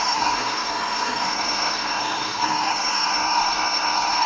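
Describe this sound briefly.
Spindle motor of a homebuilt desktop CNC router running steadily with a whine.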